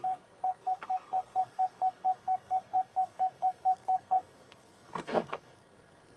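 Gear selector of a GM Daewoo Alpheon clunking into reverse, then the car's reverse warning beeper sounding a rapid run of short beeps on one pitch, about four a second for some four seconds. Another clunk of the shifter about five seconds in.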